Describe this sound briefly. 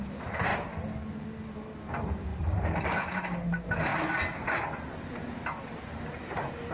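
JCB excavator at work: its diesel engine running under the frequent irregular clatter, knocks and scrapes of the bucket and linkage working the ground.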